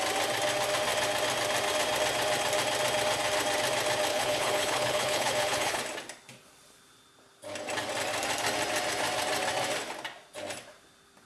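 Electric household sewing machine sewing a zigzag stitch to overcast a seam edge, running steadily for about six seconds, stopping briefly, then running again for about two and a half seconds, with a short burst near the end.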